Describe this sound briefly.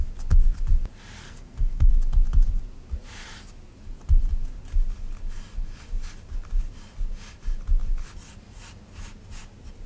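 Fingers pressing and patting a ball of pizza dough flat on a floured wooden board.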